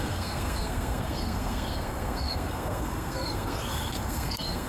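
A small bird chirping over and over, short high chirps about twice a second, over a low steady background rumble. One small sharp click comes near the end.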